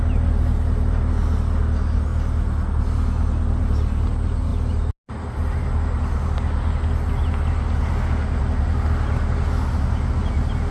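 Flatbed truck's engine idling with a steady low drone.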